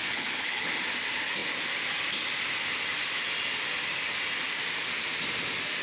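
A machine grinding a concrete floor, running steadily: a continuous loud hissing roar with no rhythm and no pauses.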